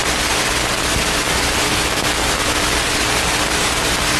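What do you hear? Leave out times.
Steady hiss with a faint low hum and a few scattered faint clicks: the noise floor of an old 1960s film soundtrack.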